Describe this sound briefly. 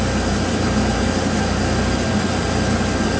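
Chevrolet Silverado V8 idling steadily, now running on all eight cylinders with the dead-missing cylinder 5's spark plug wire plugged back on.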